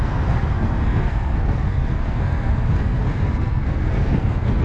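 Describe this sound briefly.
A car driving steadily on an open road: a constant low rumble of road noise from the tyres and engine, with no changes.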